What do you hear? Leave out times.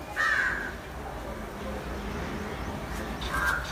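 Crow cawing.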